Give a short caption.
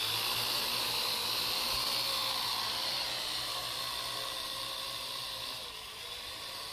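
Parrot AR.Drone quadcopter's four electric motors and propellers whining steadily in flight, the pitch wavering slightly as the motor speed changes.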